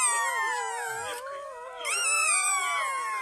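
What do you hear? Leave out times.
A litter of newborn puppies, eyes not yet open, crying and whining together in high, overlapping, wavering squeals, almost without a pause.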